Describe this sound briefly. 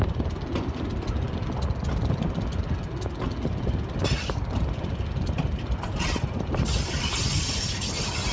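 Passenger train running along the track: a steady low rumble and rushing noise, with many irregular clicks and knocks from the wheels and rails.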